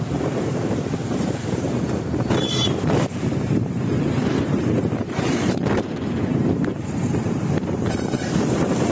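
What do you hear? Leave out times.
Motorcycle riding along a road: engine and road noise with wind buffeting the microphone.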